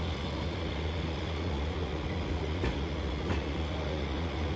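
Rajdhani Express air-conditioned passenger coaches rolling past at speed: a steady deep rumble of wheels on rail, with a couple of sharp wheel clicks in the second half.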